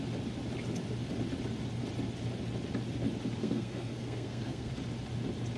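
Steady rain falling during a thunderstorm: an even hiss with a few faint drop ticks, over a steady low hum.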